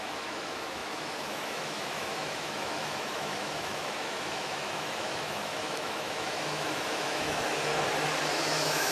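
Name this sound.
running water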